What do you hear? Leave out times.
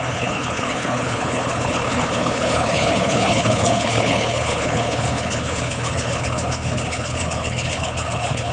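Farm tractor engine running steadily, driving a small round straw baler.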